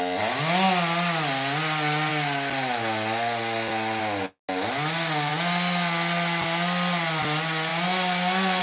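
Stihl chainsaw running at full throttle and cutting through a mulberry trunk. Its engine pitch sags and recovers as the chain loads in the wood. The sound drops out for an instant about halfway through.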